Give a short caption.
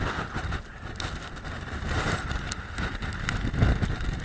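Wind buffeting the action camera's microphone on an exposed snowy summit, a gusting rumble with a few short knocks from the camera being handled or carried.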